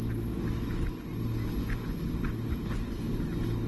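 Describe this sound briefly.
Jet boat running under way: a loud, steady low engine drone.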